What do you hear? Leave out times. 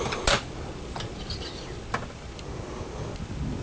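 Light, sparse clicks of Gravitrax plastic marble-run parts being handled and reset by hand.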